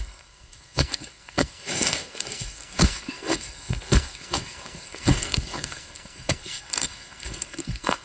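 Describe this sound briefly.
A blade chopping bamboo shoots.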